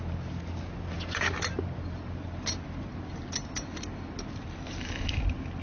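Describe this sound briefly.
Scattered light metal clicks and clinks from a hand-held metal lemon squeezer and steel utensils being handled over a clay pot of dal.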